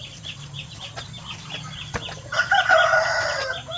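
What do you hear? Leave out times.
Chickens clucking and calling while pork is cut. After a cut, pork belly cubes sizzle in an aluminium pot as they start to fry, with a ladle stirring and scraping.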